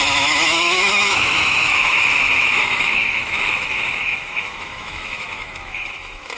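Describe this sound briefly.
Dirt bike engine running under a ridden load, its pitch rising and falling with the throttle.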